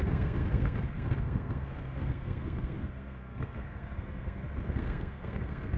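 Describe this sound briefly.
Motorcycle engine running while riding, its note rising and falling with the throttle, under wind buffeting the microphone. There are a few sharp thuds along the way.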